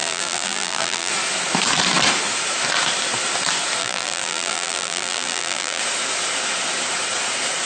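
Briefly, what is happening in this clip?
Tap water running steadily into a sink.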